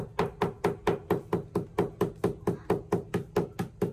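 Back of a kitchen knife pounding a beef steak on a wooden chopping board, a steady rapid run of knocks about four to five a second, to tenderize the meat.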